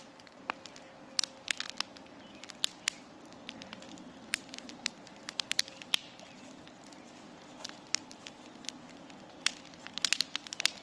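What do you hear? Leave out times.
Wood bonfire burning, crackling with irregular sharp pops over the steady low rush of the flames.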